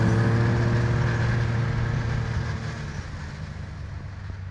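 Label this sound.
vehicle engine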